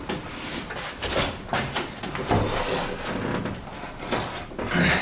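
Long wrench being pulled on the crankshaft vibration-damper hub bolt of a BMW M51 diesel engine as the bolt is tightened another 60 degrees: a run of irregular metal clicks and scrapes.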